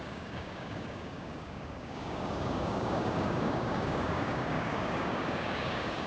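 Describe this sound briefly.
Sea waves breaking and washing up a sandy beach.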